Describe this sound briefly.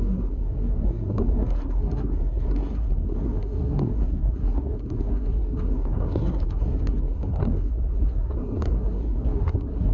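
Wind buffeting a bike-mounted camera's microphone while riding at speed: a loud, steady low rumble mixed with tyre and road noise, broken by scattered sharp clicks from bumps in the road.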